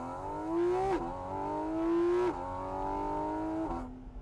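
Porsche 718 Cayman GT4 RS's naturally aspirated 4.0-litre flat-six under hard acceleration, its note rising with the revs and dropping sharply at two quick upshifts. Near the end the throttle comes off and it settles to a steady, quieter lower note.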